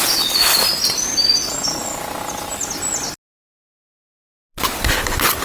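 Small songbirds singing quick, high notes over quiet forest ambience, with a few light rustles. About three seconds in, the sound cuts to dead silence at an edit for over a second, then comes back with clicks and rustling from handling.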